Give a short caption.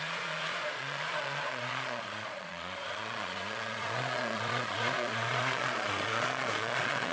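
Suzuki Samurai 4x4 engine working under load on a steep, rutted climb.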